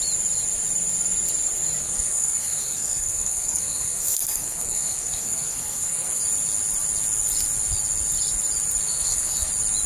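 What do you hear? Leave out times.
Insects singing outdoors in a steady, high-pitched chorus, two unbroken shrill tones layered together. A few faint sharp clicks.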